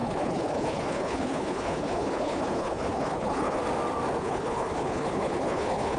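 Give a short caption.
R62A subway train on the 7 line running through the station on the express track without stopping: a loud, steady rumble of wheels on rail as the cars pass close by.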